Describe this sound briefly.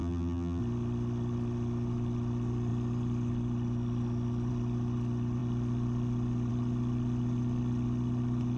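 Ferrari SF90's twin-turbo V8 through a Novitec sport exhaust, with a steady drone at constant cruising speed.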